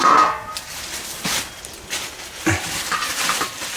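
Thin plastic carrier bag crinkling and rustling in bursts as hands open it and shake cooked pork out onto a steel plate. A brief pitched call sounds near the start, the loudest moment.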